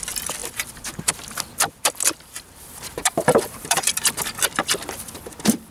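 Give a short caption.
Irregular metallic clinks, knocks and rattles of garden tools being handled: shovels and a steel wheelbarrow picked up, moved and set down.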